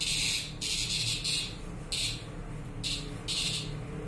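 A live green cicada held between the fingers buzzing in short, harsh, high bursts, about six in quick succession with short gaps. It is the distress buzz a cicada gives when it is handled or pressed.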